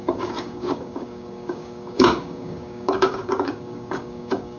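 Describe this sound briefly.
A small hand screwdriver turning screws down into the radio's panel and cabinet: rasping, scraping turns with scattered small clicks and light knocks of parts being handled.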